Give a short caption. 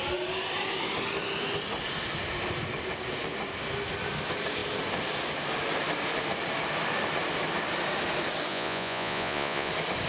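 Tobu 50090-series electric train pulling away: the traction motors' inverter whine sets in as several tones climbing in pitch as it gathers speed.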